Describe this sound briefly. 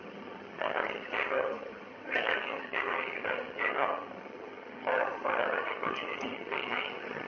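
Indistinct speech: a voice talking in short phrases with brief pauses between them.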